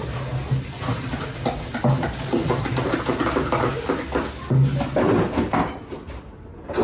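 Tap running into a stainless steel kitchen sink while dishes and utensils clatter as they are rinsed, with two louder knocks near the end.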